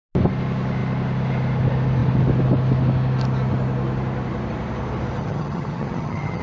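Silent for about half a second, then a large engine running steadily with a deep, even hum.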